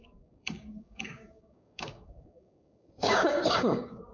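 A woman clearing her throat with two short coughs about three seconds in, after a few faint clicks.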